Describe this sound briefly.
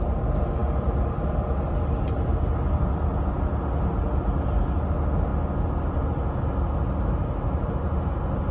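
Steady low rumble of a vehicle driving at highway speed, tyre and engine noise heard from inside the cab.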